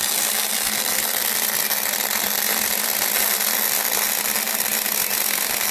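MIG welding arc on steel, running unbroken as a steady, loud crackling hiss.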